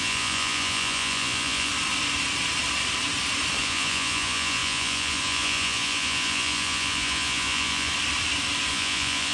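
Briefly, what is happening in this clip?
A machine running steadily, giving an even, unchanging rushing noise.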